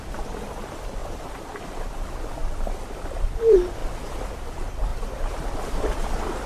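Steady rushing outdoor noise with a low rumble, with one short sliding tone about four seconds in.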